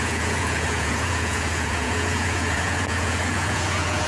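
A steady low rumble, with a single sharp click about three seconds in.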